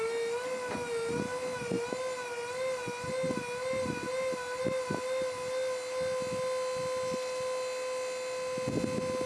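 Hydraulic pump of a trailer's power ramp running under load as the ramp unfolds and lowers: a steady whine that wavers slightly at first, then holds one pitch.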